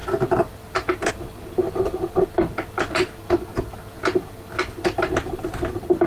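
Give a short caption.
Irregular small clicks and taps of hard plastic and metal parts as an HPA cylinder assembly is worked into an airsoft sniper rifle's receiver, catching instead of seating.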